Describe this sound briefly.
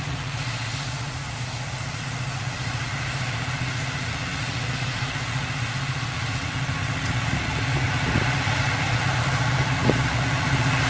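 Class 55 Deltic diesel locomotive's twin Napier Deltic two-stroke engines working hard as it pulls away with its train.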